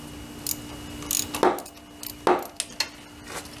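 A 10 mm wrench clinking against the distributor clamp of an air-cooled VW 1500 engine as the clamp is loosened: two sharp metallic clicks a little under a second apart, with a few lighter ticks after.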